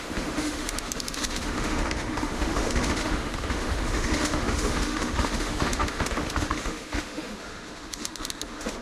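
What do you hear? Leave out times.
Mountain bike riding fast down a rough dirt singletrack, picked up by the GoPro on the bike or rider. Tyres roll over dirt, roots and leaves while the bike rattles and clicks over the bumps.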